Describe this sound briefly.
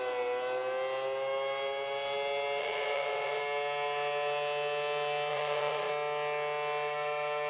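Federal Signal SD-10 and Model 2 outdoor warning sirens sounding together in a short steady alert test.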